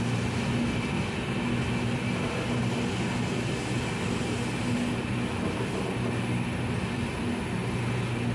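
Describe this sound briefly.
Indian Railways passenger train rolling slowly, heard at an open coach doorway: steady running noise with a low, steady hum and no sharp wheel clatter.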